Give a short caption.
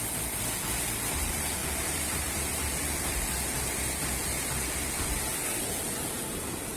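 Waterfall and a fast mountain stream rushing over rocks: a loud, steady roar of water.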